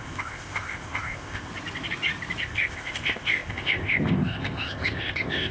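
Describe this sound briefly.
Caged Chinese hwamei (Garrulax canorus) singing in long, loud phrases of rapid repeated notes with quieter pauses between them. The owner describes its voice as slightly hoarse.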